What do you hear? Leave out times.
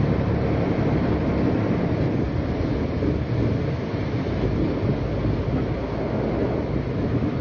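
Canal express boat's engine running loud and steady under way, with water rushing past the hull.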